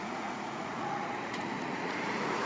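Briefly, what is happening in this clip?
A car driving past close by.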